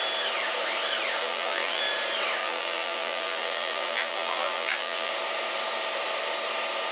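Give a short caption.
Steady blower-like drone of ventilation fans and running machinery.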